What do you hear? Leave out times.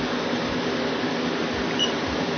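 Steady hum of the CNC mill and shop, with short high beeps from the Haas control's keypad as values are keyed in.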